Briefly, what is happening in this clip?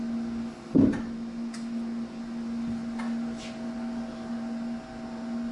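Metal soft-plastic bait injection molds being handled and opened.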